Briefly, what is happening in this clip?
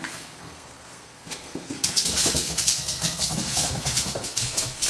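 Small dogs moving about.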